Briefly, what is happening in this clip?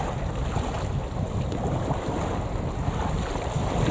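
Small waves washing and lapping at the shoreline, swelling louder a few times, with wind rumbling on the microphone.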